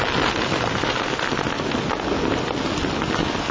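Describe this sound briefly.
Fireworks crackling: a steady, dense crackle of many small pops, with no single big bang standing out.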